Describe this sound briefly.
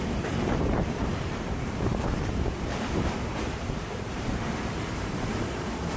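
Wind rushing over the microphone, mixed with the steady low rumble of a moving passenger train.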